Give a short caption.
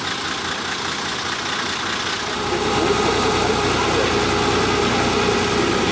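Diesel railcar train approaching slowly and rolling past close by, its engine running.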